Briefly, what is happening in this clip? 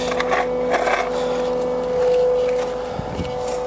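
Steady electric machine hum from a running LVD sheet-metal guillotine and its motorised sheet-removal conveyor: one held tone.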